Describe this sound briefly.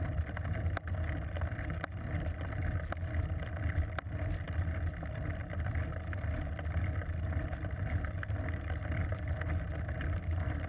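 Steady low wind rumble buffeting a bicycle-mounted GoPro camera's microphone while riding on asphalt, mixed with road noise from the tyres.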